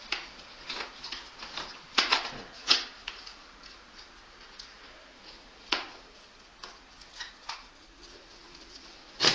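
Scattered light clicks and taps from hands handling a new laptop and its small plastic parts, with sharper clicks about two, three, six and nine and a half seconds in.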